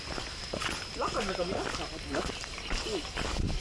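Footsteps on a dry dirt trail: irregular soft steps of walkers, with faint voices of companions talking a little ahead.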